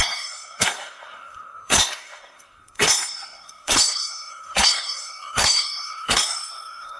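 Smith & Wesson SW22 Victory .22 rimfire pistol fired eight times in an unhurried string, a shot about every second, each followed by a steel plate target ringing. The ring lingers after the last shot. The CCI Mini-Mag rounds cycle without a malfunction.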